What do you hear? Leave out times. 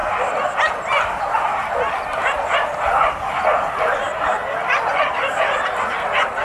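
A pack of boar-hunting dogs yelping and baying together.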